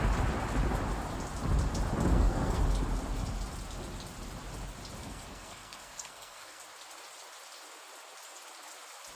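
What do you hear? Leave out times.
Steady rain hissing with two claps of thunder.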